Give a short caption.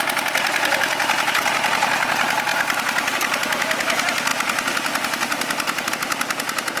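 Single-cylinder diesel engine of a two-wheel walking tractor chugging in a rapid, even beat while it drags a harrow through flooded paddy mud.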